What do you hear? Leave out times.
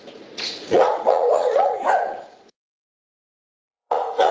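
Repeated short animal calls in quick succession.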